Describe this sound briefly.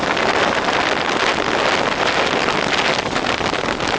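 Wind rushing over the microphone of a helmet-mounted action camera that is outside its case, while riding along a road. It is a steady rush that swells and eases.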